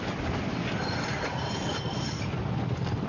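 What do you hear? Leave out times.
Wooden roller coaster train running along its track at speed, a steady rumbling clatter of wheels on rails with wind rushing past.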